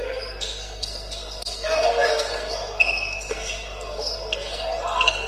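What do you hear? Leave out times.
Live game sound of a basketball being dribbled on a hardwood court, with scattered shouts and voices ringing in a sports hall.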